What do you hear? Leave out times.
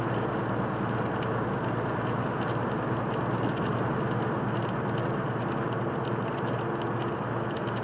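Steady in-cab engine and road noise of a semi truck's diesel engine cruising at highway speed.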